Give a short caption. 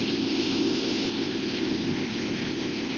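Lockheed C-130T Hercules's four Allison T56 turboprop engines and propellers, a steady loud drone heard inside the cargo cabin, strongest in a low hum.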